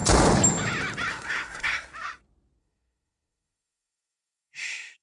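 A last pistol shot, fired about a third of half a second in, dies away over about two seconds. Then silence, and near the end one short, harsh rasp.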